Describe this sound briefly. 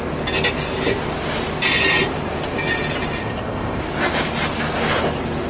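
Ceramic pieces clinking and scraping against each other in a few separate bursts.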